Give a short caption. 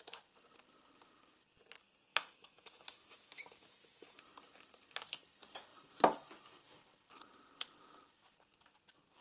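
Scattered small clicks and taps as a small Phillips screwdriver and fingers work at the plastic body and pop-up flash of a Nikon D3100 DSLR.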